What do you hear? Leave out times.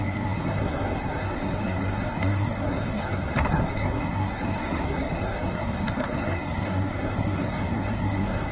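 Steady airflow noise in the cockpit of an ASK-21 glider in flight, with a low steady hum underneath.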